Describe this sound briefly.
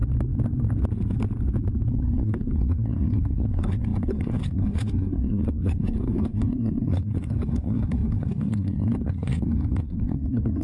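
Mountain bike riding fast over a rocky, rooty dirt trail: continuous rumbling wind buffeting on the action camera's microphone with frequent knocks and rattles as the bike clatters over rocks and roots.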